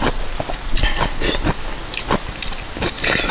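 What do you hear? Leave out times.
Close-miked eating of cold naengmyeon noodles and grilled meat.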